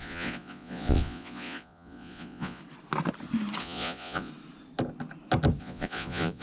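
Knocks and taps of wooden trim being handled against board siding. Near the end a Makita cordless drill-driver runs in several short bursts, driving a fastener into the trim.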